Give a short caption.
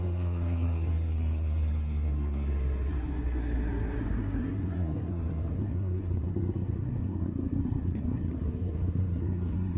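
Sport motorcycle engine under acceleration while riding. The revs climb and drop sharply at several gear changes.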